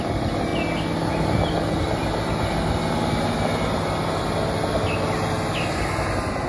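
Heavy box truck's engine running steadily as the truck drives slowly across a gravel lot, with a constant low rumble.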